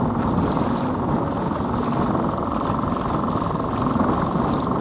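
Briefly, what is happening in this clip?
Small gas outboard motor running steadily, driving a Pelican Bass Raider boat through choppy water, with waves splashing against the hull.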